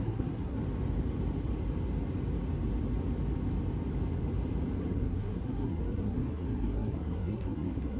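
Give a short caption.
Steady low rumble of cabin noise inside an Airbus A321 airliner: engine and airflow noise heard from a window seat, unchanging throughout.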